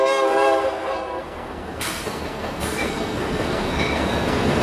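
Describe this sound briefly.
Union Pacific freight train passing.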